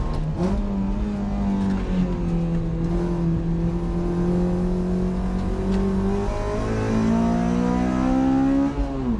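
8th-generation Honda Civic's four-cylinder engine heard from inside the cabin under hard track driving. The engine note jumps up in pitch about half a second in, climbs slowly through long pulls, and drops sharply just before the end as the throttle comes off.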